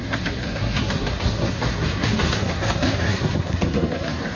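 Freight cars rolling past close by: a steady rumble of steel wheels on the rails, with rapid sharp clicks and a rattling from the wheels.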